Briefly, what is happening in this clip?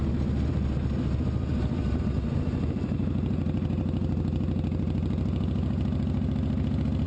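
Yamaha Star cruiser's V-twin engine and exhaust running under way, heard close up beside the exhaust pipe.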